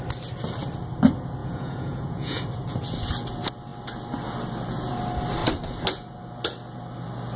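Handling noise as a handheld camera is carried through a house: scattered footsteps, clicks and knocks with brief rustling, over a faint steady low hum.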